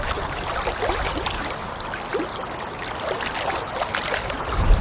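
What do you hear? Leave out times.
Flowing water.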